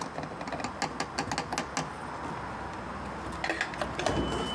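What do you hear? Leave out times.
Refuelling at a gas pump: a steady rushing hiss.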